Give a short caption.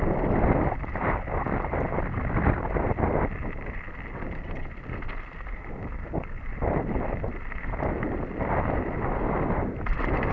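Mountain bike ridden fast down a dirt singletrack, heard from a helmet-mounted camera: tyres rolling on dirt and loose stones and the bike rattling over bumps, with wind on the microphone.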